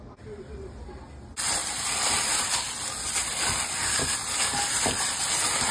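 A loud, steady hiss that starts abruptly about one and a half seconds in and holds even throughout.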